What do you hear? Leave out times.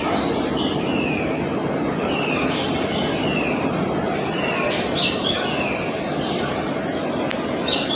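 Small birds calling.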